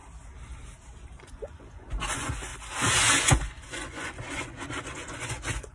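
Rubbing, rustling noise of something handled close to the microphone. It starts about two seconds in, swells to its loudest around the middle with one sharp scrape, and dies away near the end.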